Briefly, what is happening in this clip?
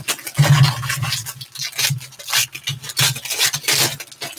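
Foil wrappers of Panini Contenders baseball card packs being torn open and crumpled by hand.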